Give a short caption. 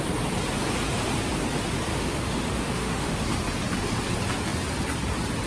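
Steady rush of small sea waves breaking and washing up the shore.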